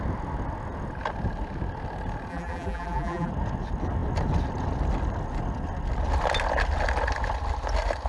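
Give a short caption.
Wind buffeting the microphone and road rumble from a camera riding on a road bike at speed.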